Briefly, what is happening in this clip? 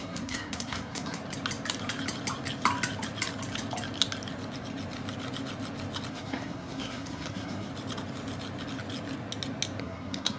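Wooden chopsticks clicking against a bowl as a raw egg is beaten.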